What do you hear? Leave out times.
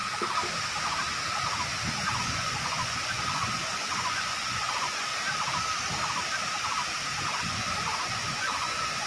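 Water of the Kuang Si waterfall pouring over its limestone tiers in a steady, even rush.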